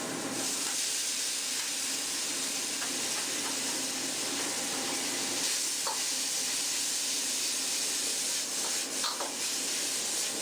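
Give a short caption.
Food stir-frying in a wok over a high-flame restaurant wok burner: loud, steady sizzling, with the metal ladle scraping and clicking against the wok again and again.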